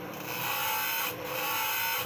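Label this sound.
bench grinder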